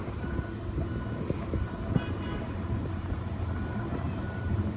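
Outdoor rail yard and city traffic background: a steady low rumble, with a short high toot about two seconds in.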